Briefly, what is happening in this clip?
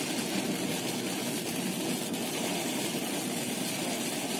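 Heavy rain beating on a moving car's windshield and roof, mixed with tyre spray and road noise: a dense, steady hiss.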